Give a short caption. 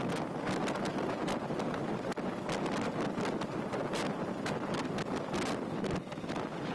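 Wind buffeting the microphone of a phone carried on a moving motorcycle, a loud rushing noise over the running of the bikes.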